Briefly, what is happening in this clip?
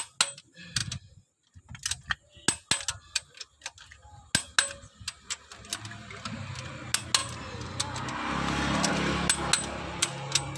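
Sharp metal clicks of a torque wrench and socket on the cylinder-head bolts of a Toyota Kijang 5K four-cylinder pushrod engine, repeated bolt after bolt, as the head bolts are rechecked at their final 7 kg torque.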